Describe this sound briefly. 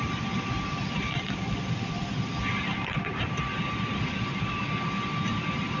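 Airliner cabin noise.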